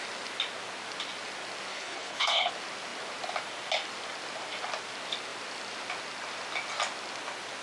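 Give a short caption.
A spoon knocking and stirring in a small plastic bowl as a toddler plays.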